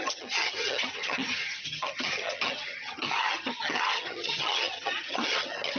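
A large cleaver-like knife cutting a grouper on a wooden log block: a run of irregular sharp knocks and scrapes as the blade goes through flesh and bone and strikes the wood.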